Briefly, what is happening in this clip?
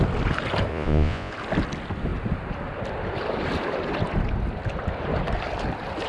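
Wind buffeting the microphone over sea water splashing and sloshing: paddle blades dipping and small waves slapping against a sea kayak's hull, in an irregular, uneven wash.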